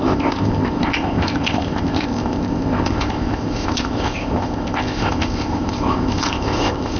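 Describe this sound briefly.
Mouth-close eating sounds: irregular biting, crunching and chewing, with many short sharp clicks scattered throughout, over a steady hum.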